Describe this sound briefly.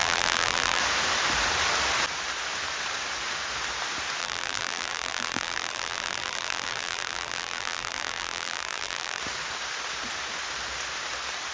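Heavy rain falling, a steady hiss with a few single drops tapping louder.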